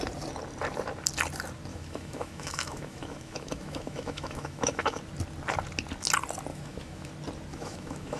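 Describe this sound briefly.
Close-miked chewing and crunchy biting of pizza and sauce-coated boneless fried chicken.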